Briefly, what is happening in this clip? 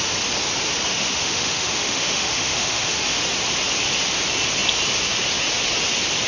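Shallow stream rushing steadily over rocks and riffles.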